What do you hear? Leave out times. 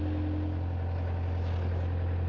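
Engine of a truck-mounted forklift running steadily with a low hum as it lifts and carries a stack of lumber. A few short knocks and clunks.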